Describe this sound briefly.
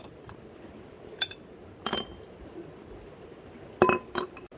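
Cookware and dishes clinking and knocking.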